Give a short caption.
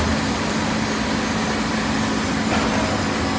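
Steady running noise of a horizontal hydraulic baler and its feed conveyor compressing coconut fibre, a constant low hum under an even mechanical din.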